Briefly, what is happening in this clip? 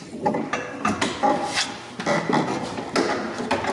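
Soft top's rear curtain on a Land Rover Defender 90 being unzipped and handled: zipper rasps with clicks and rustles of the vinyl and fittings.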